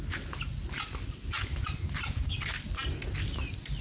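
Chickens clucking in short, irregular calls, with one high bird chirp about a second in, over a steady low rumble.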